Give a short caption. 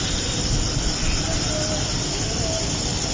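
Steady high-pitched background hiss, with a faint wavering tone underneath and a few isolated soft clicks.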